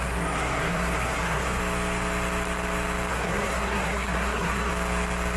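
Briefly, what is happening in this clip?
Steady electrical hum with a hiss of static on an open Apollo air-to-ground radio channel, with no voice on it.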